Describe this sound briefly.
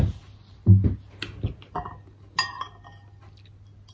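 A person eating.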